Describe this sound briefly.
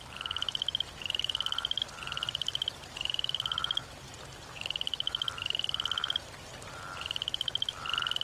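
Frog calls.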